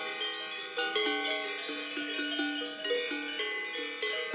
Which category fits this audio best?
Sound effects > Animals